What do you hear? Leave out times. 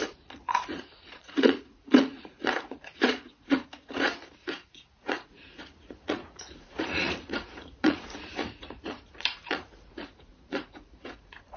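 Close-up chewing of a crispy fried veg chicken nugget: a run of irregular crunches and wet mouth sounds.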